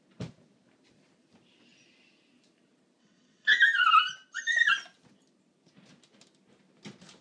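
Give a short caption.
Siberian husky puppy giving high-pitched, falling whining cries, impatient while waiting to be fed. There are about four cries.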